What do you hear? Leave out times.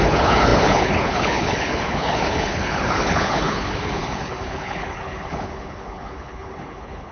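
GWR Class 800 bi-mode express train passing close by on the near track.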